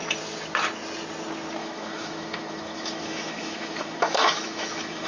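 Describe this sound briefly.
Metal kitchen tongs clacking and knocking against a wooden cutting board.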